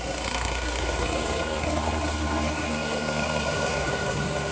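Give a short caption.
Helicopter flying low overhead.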